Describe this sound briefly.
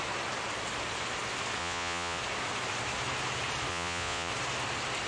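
Heavy rain falling steadily on a yard, with water streaming off a roof edge.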